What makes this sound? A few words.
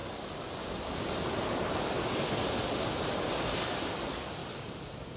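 ocean waves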